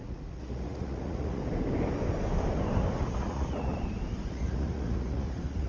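Wind from flight rushing over the microphone of a camera on a paraglider pilot, a steady buffeting that grows louder about one and a half seconds in.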